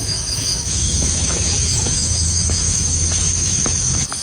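Insects shrilling in a high pitch, pulsing at first and then a steady unbroken shrill, over a low steady rumble. Both drop away suddenly about four seconds in.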